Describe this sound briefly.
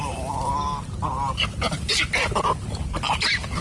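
Gray langurs calling.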